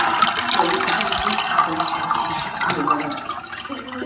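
Aquarium water bubbling and splashing, a steady crackle of small pops that grows quieter about three seconds in.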